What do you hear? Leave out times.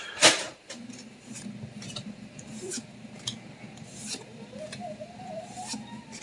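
Pokémon trading cards being handled and slid one behind another, a string of light irregular snaps and rubs of card on card.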